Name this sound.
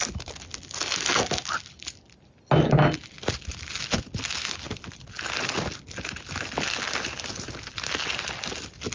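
slime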